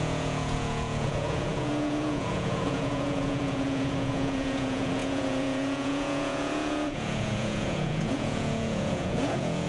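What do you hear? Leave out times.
Holden VH Commodore race car engine heard from inside the cabin under hard racing use, its revs climbing steadily, holding high, and dropping suddenly several times with gear changes and lifts for corners before climbing again.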